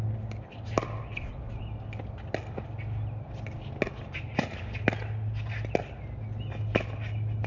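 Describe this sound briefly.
Pickleball rally.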